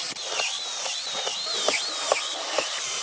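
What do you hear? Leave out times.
Cordless drill boring through pressure-treated pine planks into a 50 mm square steel tube frame and driving 75 mm self-drilling screws.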